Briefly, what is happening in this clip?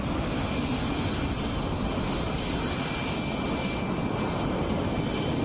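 Jet engines of Swiss Air Force F/A-18 Hornets (twin General Electric F404 turbofans) running loudly and steadily.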